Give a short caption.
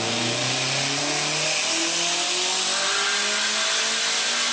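Turbocharged Honda S2000's four-cylinder engine on a chassis dyno, revving steadily higher in one long continuous pull.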